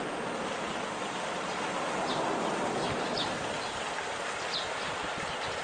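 Steady rushing of flowing river water, with a few faint short high chirps and one sharp click near the end.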